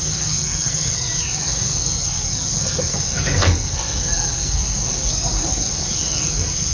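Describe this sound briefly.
Steady high insect drone with many short, falling bird chirps scattered throughout.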